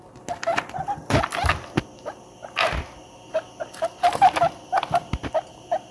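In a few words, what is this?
guinea pig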